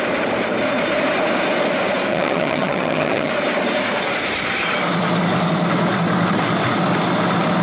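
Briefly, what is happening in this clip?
Small rail cart rolling along railroad track, with steady wheel-on-rail noise and a small engine running.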